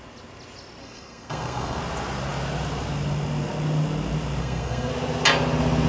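A motor starts about a second in and runs with a steady low hum, growing louder; a sharp click near the end.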